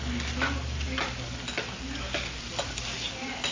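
Spicy pork bulgogi sizzling in a stone pot while metal chopsticks stir it. The chopsticks click and scrape against the stone about every half second.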